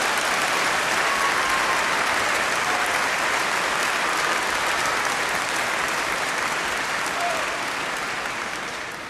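Applause, a steady dense clatter of many hands clapping, fading out near the end.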